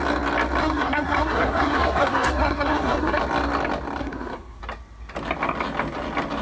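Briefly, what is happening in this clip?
Drill press knee being wound by hand up its linear rails: a steady run of fast rattling clicks from the winding mechanism.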